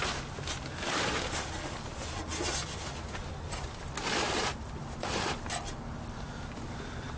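A few short scraping, rubbing noises and a sharp click. The loudest scrape comes about a second in, a longer one follows about four seconds in, and the click comes just after it.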